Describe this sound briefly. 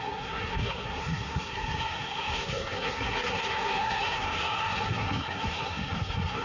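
Feilun FT011 RC speedboat's 4S brushless electric motor running near full power with a high, steady whine, its pitch and loudness rising and falling slightly as the boat turns at speed.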